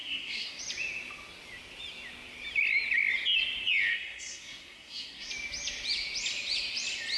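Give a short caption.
Birds chirping and twittering.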